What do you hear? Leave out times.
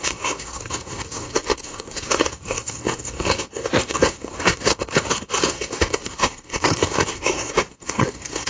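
Serrated knife sawing through a car floor mat to cut a round hole: many short, irregular rasping strokes of blade against mat.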